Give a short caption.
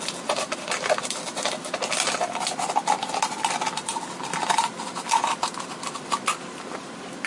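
A plastic PET bottle being handled and cut, giving scattered crackles and clicks.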